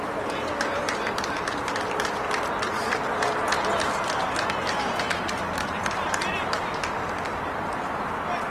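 Ballpark ambience: indistinct voices of spectators and players over a steady rushing outdoor noise, with scattered light clicks.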